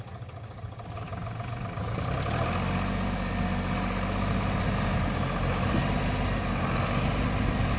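Diesel tractor engines working under load as a small tractor tows a Deutz-Fahr Agrolux 50 4WD stuck in deep mud. The engine noise builds about two seconds in, then holds at a loud, steady pitch.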